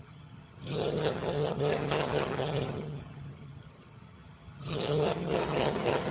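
Mercedes-Benz C63 AMG's 6.2-litre V8 revved twice from idle through its quad exhausts, each rev rising and falling over about two seconds, with a few sharp crackles near the top.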